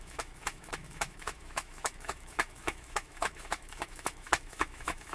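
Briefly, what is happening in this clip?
A deck of tarot cards being shuffled by hand.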